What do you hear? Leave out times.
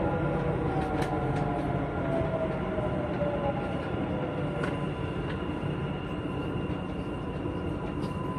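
Dubai Metro train running, heard from inside the carriage: a steady rumble with a motor whine that slowly falls in pitch as the train slows.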